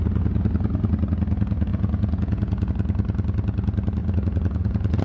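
Single-cylinder four-stroke engine of a Honda CG Today, built up to 370 cc, idling steadily through an aftermarket exhaust, with one short noise about five seconds in.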